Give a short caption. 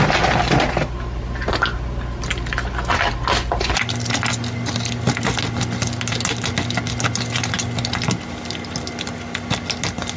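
A knife cutting an apple on a wooden cutting board, with sharp knocks of the blade and utensils on the board.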